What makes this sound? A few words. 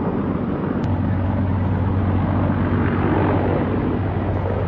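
helicopter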